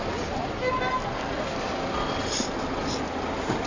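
Busy street-market ambience: a steady rumble of road traffic with faint, indistinct voices of people around.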